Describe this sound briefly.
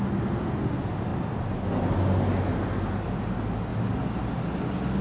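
Street ambience with vehicle noise.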